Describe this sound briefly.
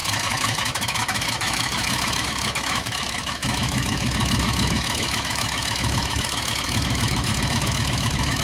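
Grumman TBF Avenger's Wright R-2600 fourteen-cylinder twin-row radial engine starting from cold.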